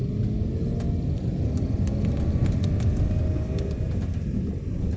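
Low, steady vehicle rumble, with scattered light ticks of rain falling in a light shower.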